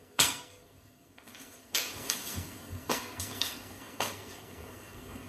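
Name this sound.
step ladder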